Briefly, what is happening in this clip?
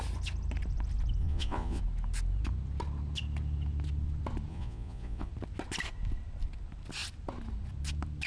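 Tennis rally on a hard court: sharp, irregular pops of rackets striking the ball and the ball bouncing.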